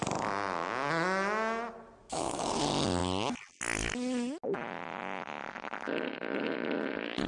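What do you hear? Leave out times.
Brushless motors of a 5-inch FPV quadcopter (2206 2700KV motors on 5x4.3 props) whining, the buzzy pitch sweeping up and down steeply as the throttle changes.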